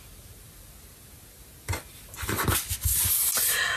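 Loose paper planner pages rustling and sliding on a tabletop as they are moved by hand. The rustle starts about halfway through, just after a single soft click.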